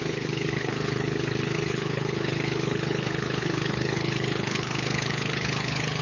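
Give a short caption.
Riding lawn mower engine running steadily as the mower drives past towing a sprayer.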